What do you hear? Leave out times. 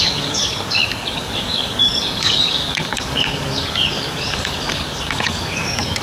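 Birds chirping and singing in a dense high-pitched chorus, with a few sharp clicks now and then.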